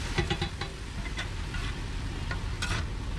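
A metal spatula clinking and scraping on a flat griddle in scattered sharp strokes, over the sizzle of frying and a steady low rumble.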